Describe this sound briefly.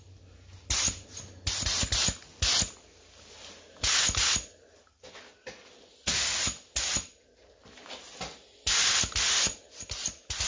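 Paint spraying onto the cast-iron frame of a hand knife grinder in many short hissing bursts.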